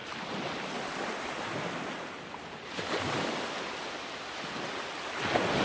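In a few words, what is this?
ocean waves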